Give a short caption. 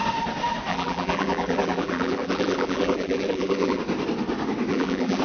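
A steam locomotive working hard as it approaches and passes close by, the running and exhaust noise growing louder.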